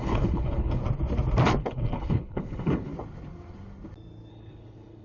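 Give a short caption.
Dashcam recording of a car driving, steady road and engine noise inside the cabin, with several sharp knocks and thumps.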